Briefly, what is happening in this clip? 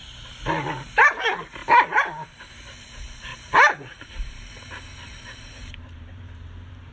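A dog barking in clusters of a few sharp barks as it snaps at the spray from a garden hose nozzle.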